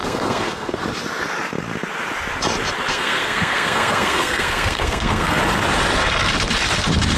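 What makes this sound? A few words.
skis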